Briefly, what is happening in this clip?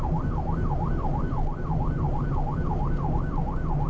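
Emergency siren in a fast yelp.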